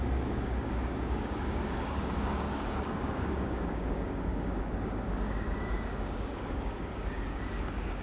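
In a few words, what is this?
vehicle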